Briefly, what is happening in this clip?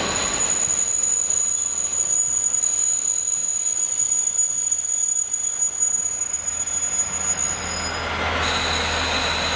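KiHa 40-series diesel railcar braking into a station.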